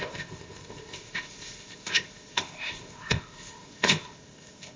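A utensil clicking and knocking against a metal air fryer basket as cooked chicken breasts are pried apart and turned over: about seven sharp clacks, the loudest a little after four seconds in. A low steady hiss runs underneath.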